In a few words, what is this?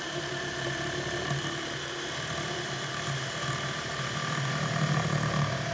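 power saw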